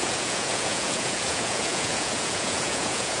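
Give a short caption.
Shallow, fast-flowing mountain stream rushing over rocks: a steady, even rush of water.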